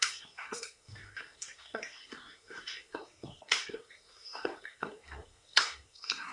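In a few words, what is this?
chewing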